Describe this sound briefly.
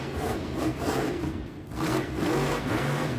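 Monster truck's supercharged engine revving hard over and over as the truck wheelies and jumps, its pitch and loudness rising and falling with each burst of throttle.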